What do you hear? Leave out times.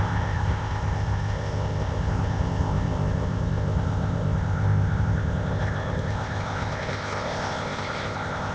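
Power-upgraded tractor diesel engines running steadily.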